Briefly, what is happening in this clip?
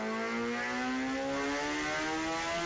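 2016 Kawasaki ZX-10R inline-four running through a Brock's Predator titanium slip-on exhaust with its dB killer fitted, revved on a chassis dyno.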